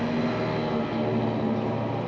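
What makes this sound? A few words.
street traffic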